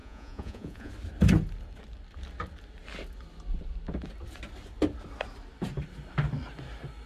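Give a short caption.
Scattered knocks and thumps inside a wooden railway passenger coach.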